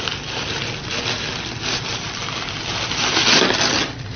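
Tissue paper rustling and crinkling as it is unfolded and pulled open by hand, louder about three and a half seconds in.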